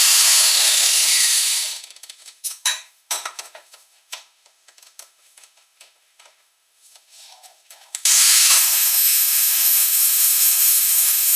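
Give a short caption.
Angle grinder grinding the cutting edge of a steel lawn mower blade clamped in a sharpening jig, in two long runs.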